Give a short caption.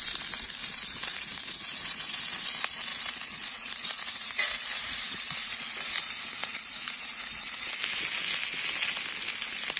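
Marinated chicken tikka skewers with onion and capsicum sizzling on a hot flat iron griddle, a steady dense hiss full of fine crackles.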